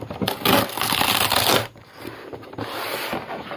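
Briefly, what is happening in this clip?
Duct-taped cardboard parcel being handled and opened.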